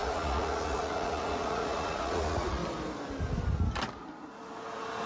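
ProTeam Super Coach backpack vacuum running with a steady hum. About two seconds in its motor pitch slides down. A few thumps and a sharp click come near four seconds in, the sound briefly drops, then the motor builds back up to its steady running pitch.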